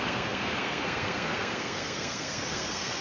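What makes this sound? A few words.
scooter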